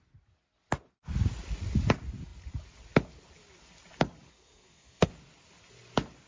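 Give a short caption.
Hand chopping of wood.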